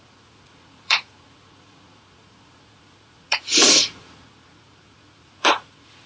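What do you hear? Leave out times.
Scattered soft slaps and clicks of hands meeting and touching during signing, about six separate taps spread through an otherwise quiet room.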